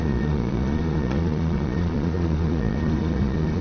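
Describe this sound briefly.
Passenger airliner cabin noise: a steady, loud low drone of engines and airflow, with a faint steady whine above it.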